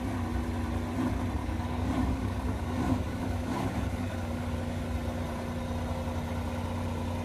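Mercedes-AMG One's 1.6-litre turbocharged V6 hybrid engine idling steadily, with a few brief louder blips in the first half.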